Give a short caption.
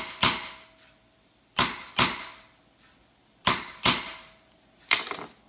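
Light hammer taps on a round-faced staking punch, riveting a new balance staff into a watch balance wheel.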